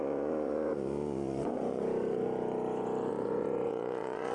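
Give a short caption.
Racing motorcycle engines running at high revs, their pitch climbing and falling as the bikes accelerate, change gear and pass. The sound changes abruptly a few times, like splices in an old film soundtrack.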